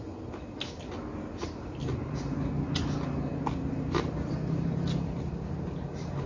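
Metal spoon clicking and scraping against a glass bowl of minced chicken salad, with chewing and a scatter of sharp clicks. From about one and a half seconds in, a steady low hum runs underneath until near the end.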